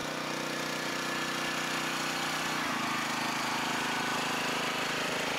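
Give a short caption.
Kubota four-row riding rice transplanter's engine running, with a clattering knock, growing steadily louder as it approaches.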